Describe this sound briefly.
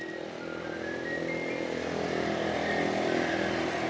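A motor vehicle driving past.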